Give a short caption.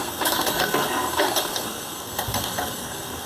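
Homopolar motor running: a copper wire frame spinning on an AA battery set on a disc magnet, its lower ends rubbing round the magnet with faint, irregular ticks and scrapes.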